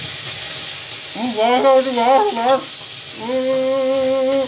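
Food sizzling and frying in a pan on a gas stove, with stirring; a steady hiss throughout. Over it a person's voice makes two wordless sounds: a wavering one a little over a second in, then a long held note.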